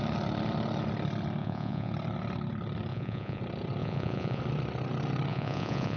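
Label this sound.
boat engine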